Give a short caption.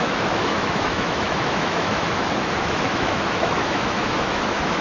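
Steady rush of flowing river water.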